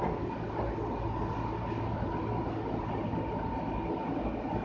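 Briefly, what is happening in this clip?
Kintetsu 6413 series electric commuter train running along the line, heard from inside the car: a steady rumble of wheels on rail with a level whine and a few faint clicks.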